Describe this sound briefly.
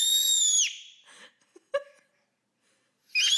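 A baby squealing.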